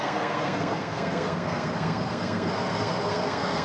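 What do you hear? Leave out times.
JetBlue Airbus A320 airliner's IAE V2500 jet engines at approach power as it passes low overhead with gear down on final approach: a steady jet roar with a faint high whine over it, growing a little louder as the plane comes overhead.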